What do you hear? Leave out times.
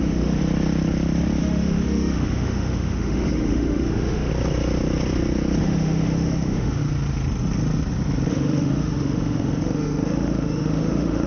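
Husqvarna FE350 enduro motorcycle's single-cylinder four-stroke engine running loud and continuous on a dirt trail ride, its pitch repeatedly rising and falling as the throttle is opened and closed.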